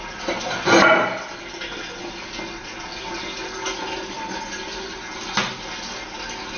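Ceramic toilet cistern lid knocking twice as it is set into place, then a steady hiss of water running into the cistern through its fill valve.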